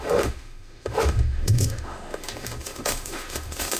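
Cardboard trading-card boxes and packs being handled on a table: a handful of sharp taps and clacks with some rustling between them.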